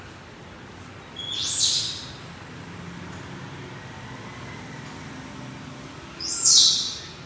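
A young pet monkey gives two short, high-pitched squeals that rise in pitch, about five seconds apart, over a steady low background hum.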